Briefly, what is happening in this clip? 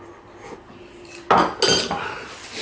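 A spoon clinking against a small bowl, and dishes knocked down on a wooden table: a handful of separate clinks.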